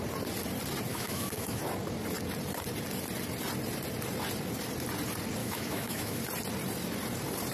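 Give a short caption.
Dry, dusty cement pieces snapping and crumbling, played at double speed: scattered sharp snaps over a steady gritty noise.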